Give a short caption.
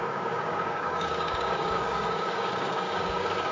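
Drill press running steadily, its 4 mm steel-drilling bit cutting into the metal rivet on the underside of a Tomica die-cast minicar to drill it out. A steady motor hum is heard throughout.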